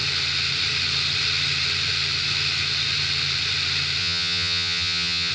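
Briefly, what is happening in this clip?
Sting S3 light-sport aircraft in cruise: a steady engine and propeller drone under an even rush of airflow noise, with no change in pitch or level.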